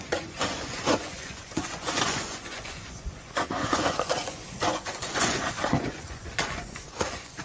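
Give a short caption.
Snow shovels digging and scraping into packed snow, with irregular crunches and knocks.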